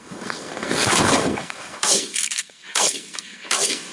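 A volley of shotgun blasts from several goose hunters firing at a flock over the decoys, several sharp shots close together starting about two seconds in, after a loud rush of noise about a second in.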